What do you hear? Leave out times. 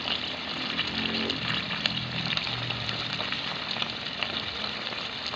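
Chicken livers simmering in adobo sauce in a pot, giving a steady sizzle with fine crackles.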